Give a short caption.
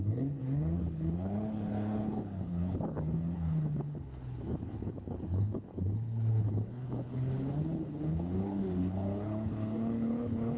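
Jeep Wrangler YJ engine revving up and down over and over as the Jeep, on 40-inch mud tires, churns in deep mud and sits bogged to the body.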